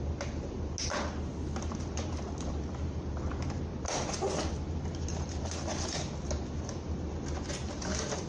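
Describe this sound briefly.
Crib parts being handled and fitted together by hand: irregular sharp clicks and knocks, some in quick pairs, over a steady low hum.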